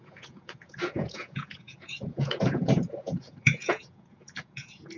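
Soft, irregular eating sounds: lo mein noodles being chewed, with a fork clicking and scraping on a plate.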